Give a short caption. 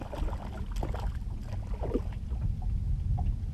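Boat on the water with wind rumbling on the microphone and a steady low motor hum.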